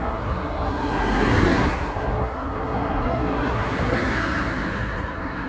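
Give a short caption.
Road traffic passing close by: several vehicles sweep past one after another, each rising and fading.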